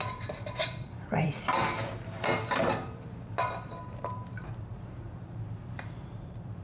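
Plastic rice paddle scraping and knocking against a stainless steel saucepan and a stainless thermos food jar as cooked rice is scooped in: a run of clinks and taps, some with a short metallic ring, stopping about four seconds in.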